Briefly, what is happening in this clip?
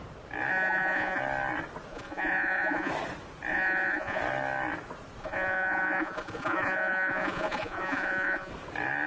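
Tamaraw (Mindoro dwarf buffalo) calling.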